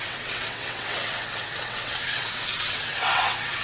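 Steady hiss of water from a garden-hose spray nozzle spattering over a car's engine bay and its covers as it is rinsed.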